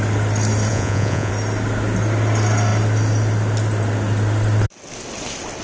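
Outdoor background noise dominated by a steady low hum, with faint high chirps over it. About five seconds in, the sound cuts out abruptly and is followed by a short burst of noise.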